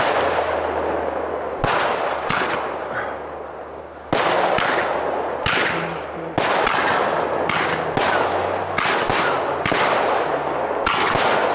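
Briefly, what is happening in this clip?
Category 4 display fireworks: aerial shells launching and bursting in a rapid series of sharp bangs, each trailing off in a long echo.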